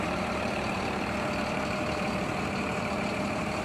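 Diesel engine of a Mercedes-Benz OF1623 front-engine coach idling steadily.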